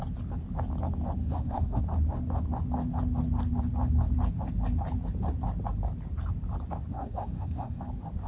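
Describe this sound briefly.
Two rabbits chewing leafy greens (lettuce, collard greens and parsley).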